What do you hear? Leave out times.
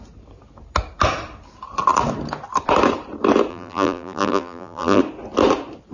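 A person biting and chewing a chunk of chalk: a long run of sharp, crackling crunches.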